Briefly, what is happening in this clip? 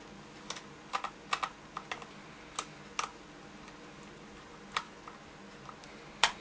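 Small screwdriver clicking against small countersunk screws as they are tightened into an airsoft AK74's receiver.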